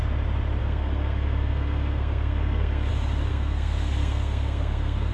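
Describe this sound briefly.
A heavy semi tractor's diesel engine runs with a steady low rumble as the truck pulls away.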